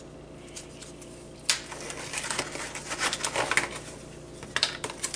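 Light clicks and rustling as small tool parts and plastic packaging are handled on a tabletop, scattered from about one and a half seconds in, over a steady low hum.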